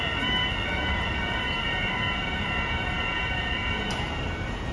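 Fire station turnout alarm bell ringing continuously, a steady metallic ring over a dense low rumble of engines and street traffic.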